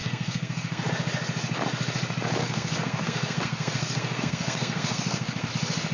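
A snowmobile engine running: a faint, steady low hum with a fast, even pulse. A few faint crunches of footsteps in snow sound over it.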